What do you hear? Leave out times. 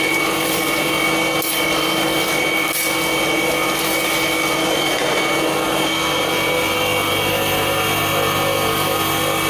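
Electric stainless-steel peanut butter grinder running with a steady hum and whine.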